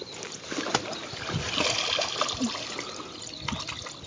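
Shallow muddy pond water sloshing and trickling, with small splashes, as people wade and grope through it by hand.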